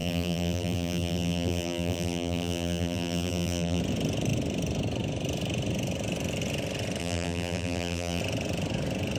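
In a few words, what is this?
engine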